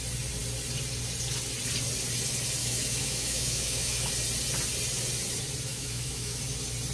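Water poured from a measuring cup into a pot of simmering soup vegetables and broth, splashing in for a few seconds over a steady hiss.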